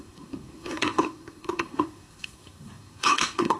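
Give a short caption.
Plastic markers being set down into a clear acrylic pen organizer: a series of light plastic clicks and clatters in several short clusters as the pens knock against each other and the compartment walls.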